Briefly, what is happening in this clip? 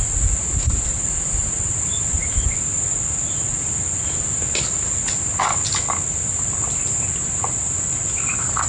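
Steady, high-pitched drone of insects calling without a break, with a few faint clicks and rustles now and then.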